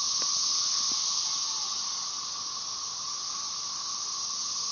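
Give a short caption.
Chorus of Magicicada tredecassini, the 13-year cassini-type periodical cicadas.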